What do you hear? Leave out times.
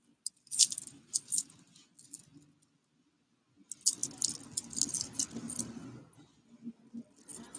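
Metal bracelets and rings jingling while a hand fluffs and rustles through hair.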